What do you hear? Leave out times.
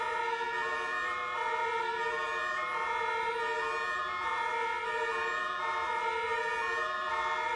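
Several German two-tone emergency sirens from police cars and fire engines sound at once, overlapping out of step.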